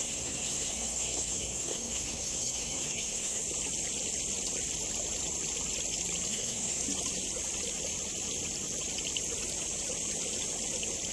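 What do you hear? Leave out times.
Small ditch of water trickling and flowing steadily, with a steady high hiss over it.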